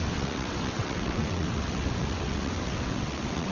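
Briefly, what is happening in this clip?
Steady rush of ocean surf breaking and washing over the rocks.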